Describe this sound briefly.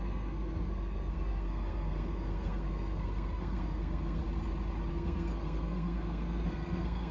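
Mercedes-Benz O405 city bus on the move, heard from inside: a steady engine drone with road noise.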